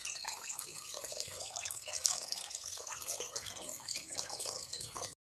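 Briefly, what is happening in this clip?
Water gushing from a pipe outlet into a pond tank, splashing and bubbling steadily as the tank fills.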